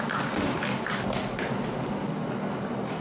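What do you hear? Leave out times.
Light taps and clinks of lightweight camping pots and a cooking utensil being handled over a steady hiss.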